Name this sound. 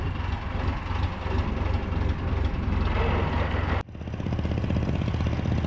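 boat engine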